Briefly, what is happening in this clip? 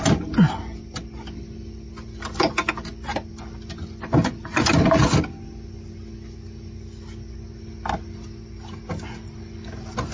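Irregular metallic clicks, knocks and scrapes as a winch mounting bracket is handled and fitted against the four-wheeler's front frame.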